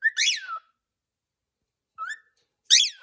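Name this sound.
cockatiel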